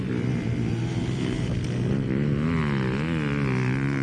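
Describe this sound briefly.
Motorcycle engine revving up and down repeatedly as the bike rounds a corner.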